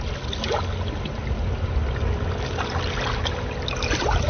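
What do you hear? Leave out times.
Water trickling and lapping, with a few faint clicks scattered through and a low rumble underneath.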